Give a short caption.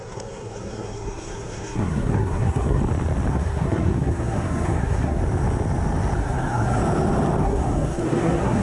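Steady rotor and engine noise of a rescue helicopter hovering over a ship, heard from its open cabin door.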